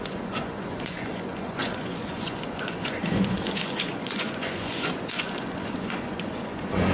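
Clear slime with rainbow strips of clay pressed flat and pulled apart by hand, giving scattered sticky clicks and crackles, with one louder squish near the end.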